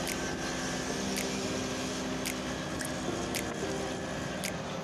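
Steady engine and road noise heard from inside a moving auto-rickshaw, with a faint sharp tick about once a second.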